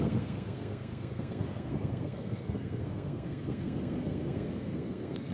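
Motorbike engine running steadily, heard from on board the moving bike, with wind rushing over the microphone.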